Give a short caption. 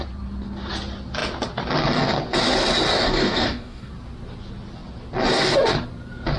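Rib-stitching cord being pulled hand over hand through the punched holes in an aircraft wing's fabric covering.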